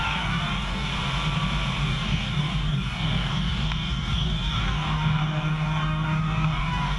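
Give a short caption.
Subaru WRX's turbocharged flat-four engine accelerating hard, its pitch climbing through each gear and dropping sharply at each of several upshifts. A steady hiss of tyres running on a gravel road sits underneath.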